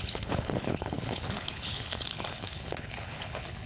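Food frying in a nonstick pan on a portable gas stove, sizzling with frequent sharp crackles and pops as a spoon stirs it.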